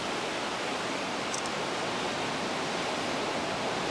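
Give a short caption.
Ocean surf breaking and washing in over a rocky shore, a continuous rushing wash that swells and eases gently.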